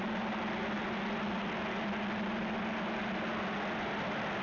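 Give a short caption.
TECO corn dryer running, its large fans giving a loud, steady drone with a constant hum.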